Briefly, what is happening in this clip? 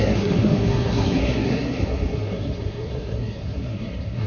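Norfolk Southern freight train's tank cars and boxcars rolling past at close range, steel wheels running on the rails in a steady rumble.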